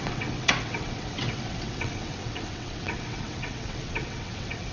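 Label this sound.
clock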